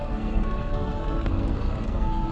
tokyo, kiyosumishirakawa garden, cicades
at a small traditionel japanese fountain, an evening closing anouncement some muzak and the sensational strong cicades in the nearby trees
international city scapes - social ambiences and topographic field recordings
27 July 2010, ~04:00